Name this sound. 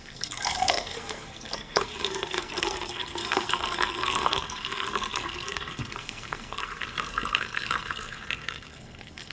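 liquid pouring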